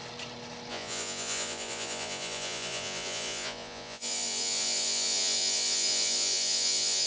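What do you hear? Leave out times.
Drill press running with a steady motor hum while a twist drill bit cuts holes through steel angle iron.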